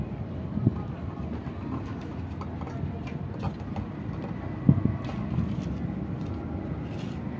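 Steady background rumble with faint distant voices, a few small clicks, and two dull thumps about one and five seconds in, the second the loudest.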